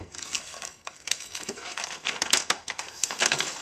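Stiff clear plastic packaging crackling and crinkling with many sharp clicks as a plastic bit case is pulled and worked out of it. The crackling stops just before the end.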